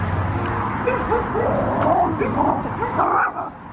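Small Chihuahua-mix dog giving a string of short, high yips and whines, starting about a second in.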